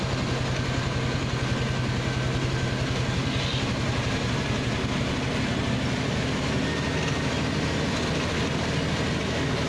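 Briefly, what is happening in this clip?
Truck's diesel engine running steadily, a low drone heard from inside the cab while driving.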